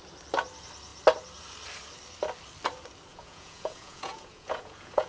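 Spatula stirring curry paste in a non-stick frying pan: irregular taps and scrapes about once every half second over a steady sizzle.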